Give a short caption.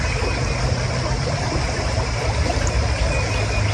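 Water running steadily in a stream, with a steady high insect hum over it and a low rumble underneath. A few faint, short high chirps come through now and then.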